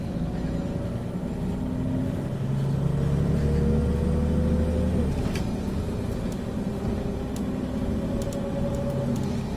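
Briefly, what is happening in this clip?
Mercedes-Benz O 530 G Citaro articulated bus heard on board.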